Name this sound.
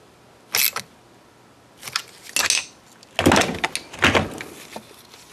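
ratchet wrench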